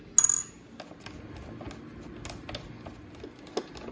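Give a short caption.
A Phillips screwdriver working small screws out of a robot vacuum's plastic base, making scattered small clicks and scrapes.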